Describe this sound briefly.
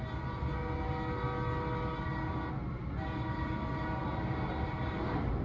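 Train's multi-chime air horn sounding several long blasts over the steady rumble of the moving train.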